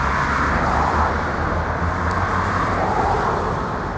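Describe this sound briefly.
Road traffic passing close by on a multi-lane road, mixed with the low diesel rumble of a coal train's rear distributed-power locomotives.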